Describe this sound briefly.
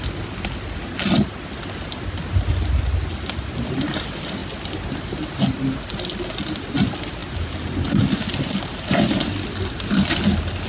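Hands pressing and poking blue slime packed with foam beads, giving short crunchy crackles and squishes.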